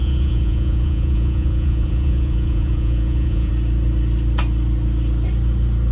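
Steady low motor hum at a lampworking bench, with the electric mandrel spinner turning the mandrel while glass is wound on in the torch flame. A faint hiss sits over it, and a single sharp click comes about four seconds in.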